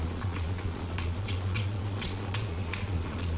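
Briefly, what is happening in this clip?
Quick, irregular soft clicks and crackles as a baby macaque grooms a man's hair, over a steady low hum.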